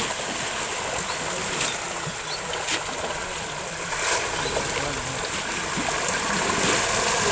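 Pond water churning as a crowd of fish thrashes at the surface: a steady rushing splash with sharper individual splashes breaking through every second or so.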